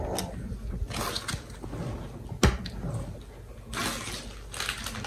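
Pokémon trading cards being handled and laid down on a pile: faint rustling and sliding of card stock in a few short bouts, with one sharp click about two and a half seconds in.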